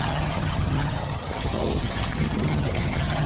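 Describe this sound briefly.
Mountain bike descending a dry dirt singletrack: wind buffeting the bike-mounted camera's microphone over tyre noise on dirt and loose stones, with scattered small knocks from the bike.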